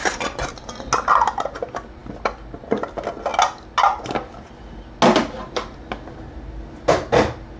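Clear hard-plastic trading-card cases and cards being handled and set down, a series of sharp plastic clicks and taps, the loudest one about five seconds in and two close together near the end.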